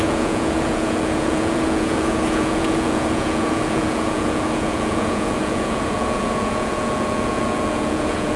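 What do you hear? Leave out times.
Volvo B7TL bus's engine cooling fan roaring over the seven-litre six-cylinder diesel as the bus is driven hard, heard from inside the bus. Its steady whine drops out and comes back at a new pitch a few times, following the engine revs through the gear changes.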